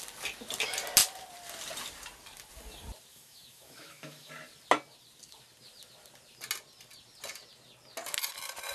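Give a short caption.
Meat frying and sizzling in a metal pot over a wood fire, stirred with a stick.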